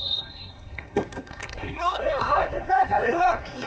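One short steady blast of a referee's whistle, then men's voices rising into excited shouting, with cries of "šut!" (shoot!) near the end as an attack closes on goal.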